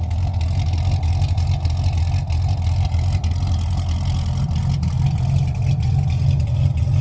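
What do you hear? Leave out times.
Corvette ZR1's supercharged 6.2-litre LS9 V8, modified with a Davenport Stage 5 upgrade and headers, idling steadily with a low, even note through its quad-tip exhaust.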